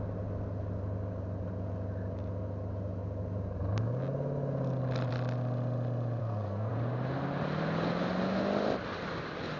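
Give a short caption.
Car engine idling steadily.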